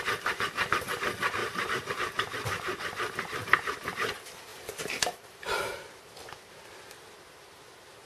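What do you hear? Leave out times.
Flat wooden board pushed quickly back and forth over another board, rolling a tight cotton-and-wood-ash fire roll between them: a rapid, rhythmic wood-on-wood rubbing. The friction is heating the roll toward smouldering.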